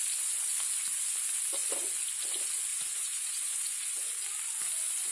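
Chopped onions and garlic sizzling in hot oil in a frying pan: a steady high hiss with scattered small crackles.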